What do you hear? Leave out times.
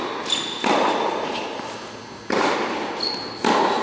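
Tennis ball being struck by racquets and bouncing on an indoor hard court in a steady groundstroke rally.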